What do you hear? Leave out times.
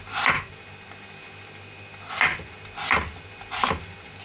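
Cleaver chopping peeled potatoes on a wooden cutting board.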